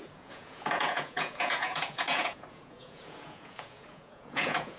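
Wrench tightening a nut onto a bolt through a steel gas-strut mounting bracket: a quick run of metal clicks and scrapes lasting about a second and a half, then one shorter burst near the end.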